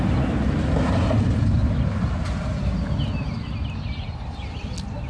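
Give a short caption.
Outdoor ambience.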